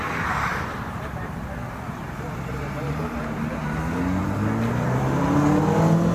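A motor vehicle's engine speeding up, its pitch rising steadily and its sound growing louder over the last five seconds.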